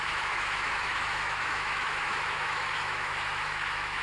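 A large congregation applauding, many hands clapping together in a steady, even wash of sound.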